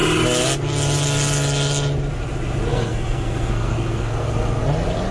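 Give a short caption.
Car engine and road noise heard from inside a car cabin at highway speed. The engine drone is steady and shifts in pitch several times.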